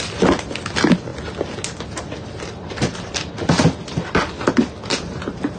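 Paper crinkling and rustling in short, irregular bursts as it is handled, with one louder bump about half a second in.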